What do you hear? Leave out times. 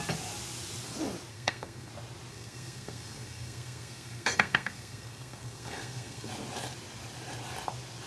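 Bacon lardons sizzling in oil in a stainless steel frying pan, with metal clinks and knocks of utensils against the pans.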